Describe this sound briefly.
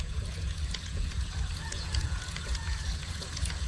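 Wind rumbling on the microphone.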